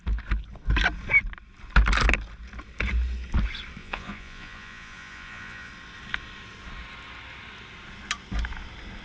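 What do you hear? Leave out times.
Steady underwater hiss.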